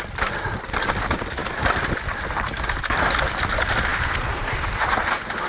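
Mountain bike descending a rough dirt trail: wind rushing over the microphone with a steady low rumble, tyres rolling over loose dirt and rocks, and frequent sharp knocks and rattles from the bike over bumps.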